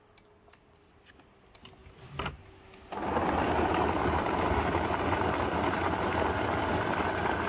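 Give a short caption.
Ninja countertop blender running, blending coconut chunks with water into coconut milk. A few clicks and knocks of handling come first.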